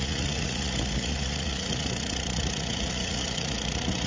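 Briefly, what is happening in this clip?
Steady droning hum of an agricultural spraying drone's rotors as it flies low over the rice, spraying pesticide.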